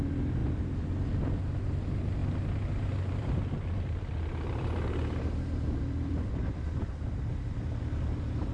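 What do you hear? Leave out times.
BMW R1150R's boxer twin engine running under way, heard from a helmet-top camera with wind rushing over the microphone.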